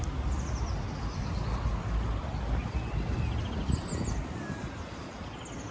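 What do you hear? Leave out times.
Outdoor ambience.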